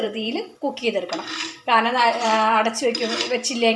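Steel ladle scraping and clinking against a clay pot as thick curry is stirred, under a woman's voice.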